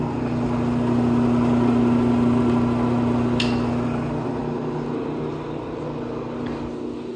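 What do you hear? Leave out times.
Ammco 4100 brake lathe running: a steady electric motor and gear-drive hum.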